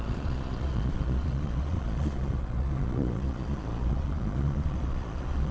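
Heavy diesel engines of a semi truck and a tractor running under load, a steady deep rumble, as they pull a loaded semi trailer back from a canal bank.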